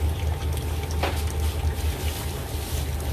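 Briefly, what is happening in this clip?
Big pot of beef brisket and offal simmering, the braising liquid bubbling over a steady low rumble.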